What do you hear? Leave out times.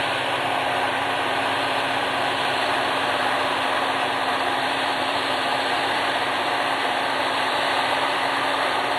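An engine running steadily with machinery noise.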